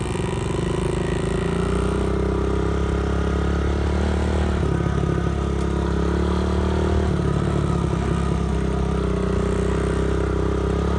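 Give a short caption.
Dirt bike engine running continuously along a dirt track, its pitch rising and falling with the throttle.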